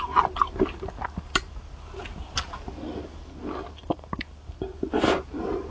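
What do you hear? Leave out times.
Close-miked crunching and chewing of soft, fluffy cotton ice, in an irregular string of crunchy bites.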